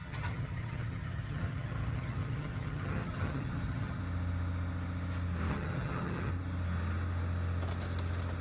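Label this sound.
car crusher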